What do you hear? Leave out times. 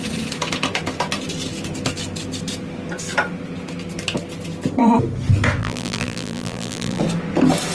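Wet rubbing and splashing in short irregular bursts as shaving foam is worked into a beard by hand.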